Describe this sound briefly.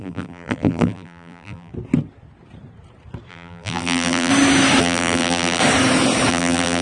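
Pressure washer running with its spray hitting plastic speakers on a four-wheeler rack: a loud steady hiss with a low hum and a high whine.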